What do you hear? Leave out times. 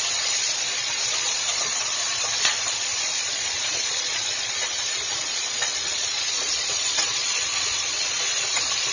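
Raw chicken cubes and garlic sizzling in hot oil in a nonstick frying pan.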